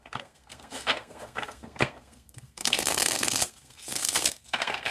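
A deck of oracle cards being riffle-shuffled by hand: the cards' edges whir together in two longer riffles, about two and a half and four seconds in, with short snaps and taps of the cards between.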